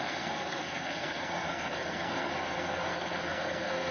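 Kubota rice combine harvester running close by, its engine and machinery making a loud, steady mechanical noise that does not change.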